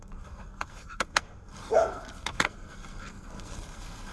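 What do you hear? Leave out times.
A dog barking.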